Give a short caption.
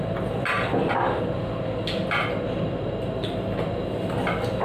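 Hand-eating from a stainless steel plate: fingers working the rice against the metal, with a handful of sharp clinks and taps from the plate and small steel bowls.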